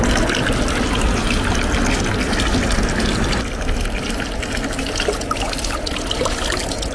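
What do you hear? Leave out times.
Water from a stone village fountain's spout pouring into a granite trough.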